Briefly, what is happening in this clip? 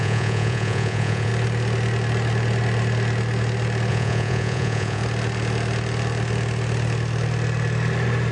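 Diesel engine of a Husqvarna FS4800D walk-behind concrete saw running steadily at idle.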